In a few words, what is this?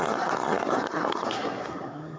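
applause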